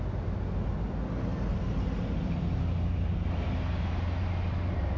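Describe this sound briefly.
Pickup truck driving slowly on sand, its engine giving a steady low rumble.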